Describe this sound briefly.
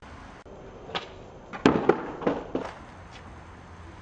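Skateboard on concrete during a flip-trick attempt: a few light knocks.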